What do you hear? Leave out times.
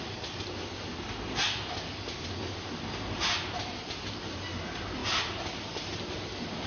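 Automatic packaging machine feeding flat cardboard blanks, running with a steady mechanical hum and rattle.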